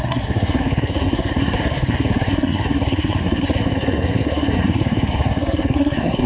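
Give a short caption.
2015 Husqvarna FE 350's single-cylinder four-stroke engine running steadily while riding a rough trail, with frequent knocks and clatter from rocks and the bike.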